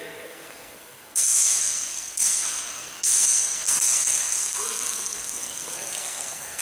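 Blind-tennis sound ball, a foam ball with rattling pellets inside, bouncing on the wooden court floor and being struck by a racket: five sharp hits, each setting off a bright, hissing rattle that fades away.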